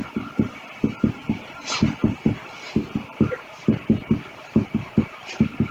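Pencil making short, quick marks on paper: faint, irregular taps, several a second.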